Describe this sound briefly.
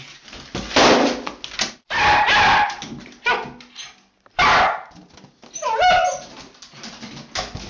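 Dachshund barking harshly in excited volleys while playing with balloons.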